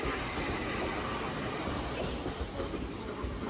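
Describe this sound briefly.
Lumo Class 803 electric train running past along the platform.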